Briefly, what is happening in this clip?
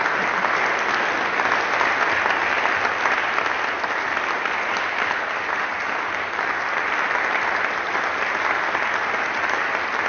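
Audience applauding: dense, steady clapping that neither swells nor dies away.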